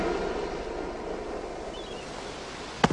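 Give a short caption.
Ocean surf washing onto a beach: a steady rushing that slowly fades.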